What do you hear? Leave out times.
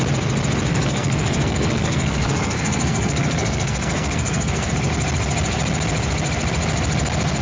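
Steady in-flight cabin noise of a Robinson R44 Raven I helicopter, its six-cylinder Lycoming piston engine and rotor running evenly, heard from inside the cockpit as a constant low hum under a high hiss.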